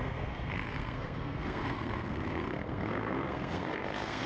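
Motocross dirt bike engine heard from onboard, its revs rising and falling with the throttle as it runs along the track, over a steady rush of wind and dirt noise.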